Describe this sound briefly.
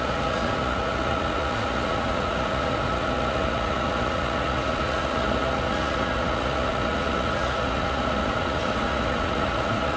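Industrial saw running with several steady whining tones over a rough, noisy grind.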